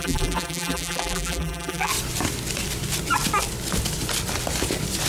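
Young puppies scrabbling in a plastic tub, many quick clicks and scratches of small claws on the plastic, with a few short high squeaks and whimpers about two seconds in, around the middle and near the end.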